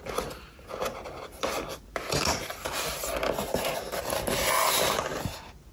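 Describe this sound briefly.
Cardboard takeaway box being handled and its lid opened.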